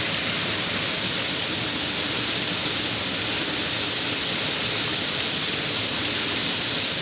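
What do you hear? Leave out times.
Water rushing steadily out of a stone watermill's wheel chamber, the stream's flow released after turning the mill wheel.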